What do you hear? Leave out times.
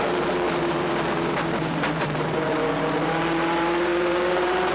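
Race truck's engine heard from inside the cab, running hard and loud.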